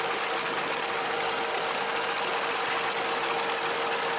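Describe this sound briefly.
Tractor engine running steadily under load, driving a rear-mounted Kobashi Gaia XRS751 levee plastering machine as it works along a paddy levee. The result is a loud, even mechanical drone with a constant hum running through it.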